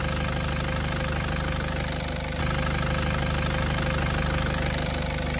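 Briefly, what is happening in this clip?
Nissan Navara's engine idling steadily, run to push coolant through a newly fitted radiator while it is checked for leaks.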